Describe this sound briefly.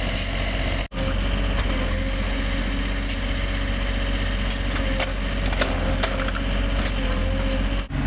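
Diesel engines of railway track maintenance machines running.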